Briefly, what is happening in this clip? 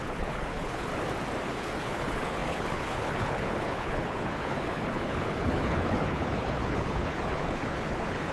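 Sea waves washing onto the shore: a steady rush of surf.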